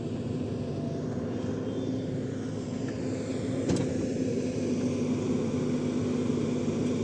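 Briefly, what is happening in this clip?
JCB NXT 140 tracked excavator's diesel engine running steadily under work as the boom and bucket shape the slope.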